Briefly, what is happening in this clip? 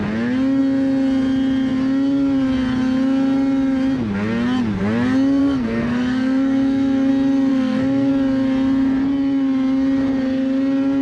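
Polaris RMK Khaos 155 snowmobile's two-stroke engine running at high revs, heard on board the moving sled.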